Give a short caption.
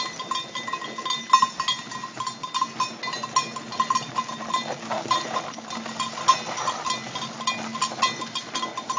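A bell on a walking team of oxen clanking in a quick, uneven rhythm, with light knocks and scraping underneath.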